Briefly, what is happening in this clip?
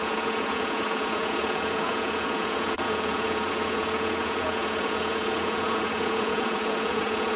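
A machine running with a steady hum and whir, unchanging in pitch and level throughout.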